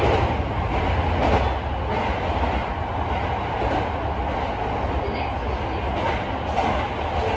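Electric commuter train running through an underground rail tunnel, heard from inside the leading car: a steady rumble of wheels on the rails, with a few faint rail-joint clicks.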